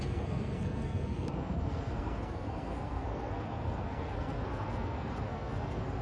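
Steady low rumble of city street noise, mostly traffic, at an even level throughout.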